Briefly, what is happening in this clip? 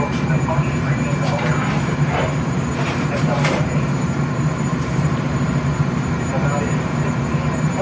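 Steady hum and drone of a glass-shop furnace and its burner blower, with a few light clicks of the steel blowpipe being rolled along the bench arms.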